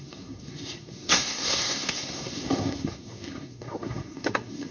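Dry grass and undergrowth rustling and crackling as a scooter is pushed through it, with one louder brushing swish about a second in and scattered snaps of dry stems later.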